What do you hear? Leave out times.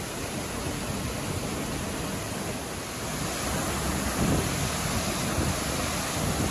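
A large waterfall plunging into its pool.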